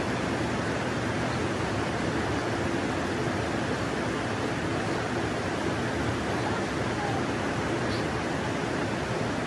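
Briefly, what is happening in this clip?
Steady heavy rain falling as a constant hiss.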